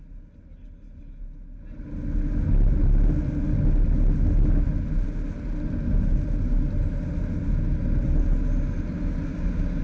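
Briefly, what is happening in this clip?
Subaru Crosstrek driving on a wet dirt track, heard from inside the cabin.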